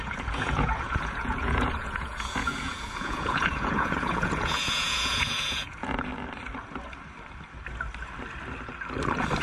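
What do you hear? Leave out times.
Scuba diver breathing through a regulator underwater.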